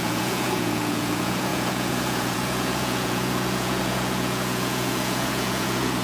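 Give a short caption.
JCB 3DX backhoe loader's diesel engine working under load as the machine pushes soil with its front bucket.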